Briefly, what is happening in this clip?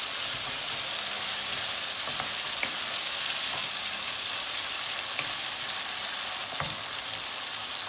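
Washed rice and almonds sizzling in hot oil and butter in a coated frying pan as the rice is toasted for pilaf, stirred with a wooden spoon that clicks now and then against the pan.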